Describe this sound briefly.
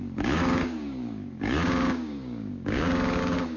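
Suzuki DR-Z400SM's single-cylinder four-stroke engine, freshly fitted with a Keihin FCR41 carburettor and breathing through a Yoshimura exhaust, idling steadily.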